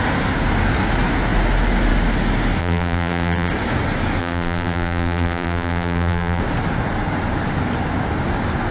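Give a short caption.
Steady city street traffic.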